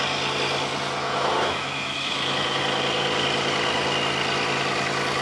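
Scroll saw running, its reciprocating blade cutting through a thick wooden block for a 3D cutout: a steady motor hum under fast, even blade strokes and the rasp of the cut. The cut briefly gets louder about a second in.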